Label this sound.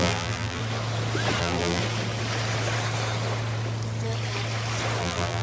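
waves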